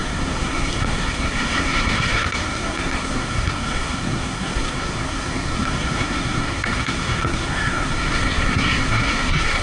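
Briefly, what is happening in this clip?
Wind rumbling on a GoPro's microphone, with rustling and a few sharp clicks from the camera being handled.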